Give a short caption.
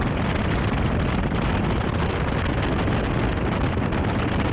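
Steady rush of wind buffeting an action camera mounted low on the side of a car travelling at about 60 to 75 mph, with no distinct engine note standing out.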